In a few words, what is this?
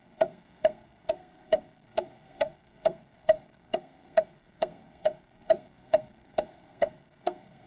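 clock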